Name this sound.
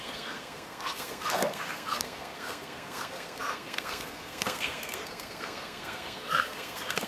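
dog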